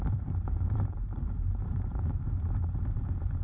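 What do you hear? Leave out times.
Tyres rolling over a gravel dirt road, heard close from the front bumper: a steady low rumble with frequent small clicks and ticks of stones, and wind buffeting the microphone. No engine noise stands out, as the vehicle is very quiet.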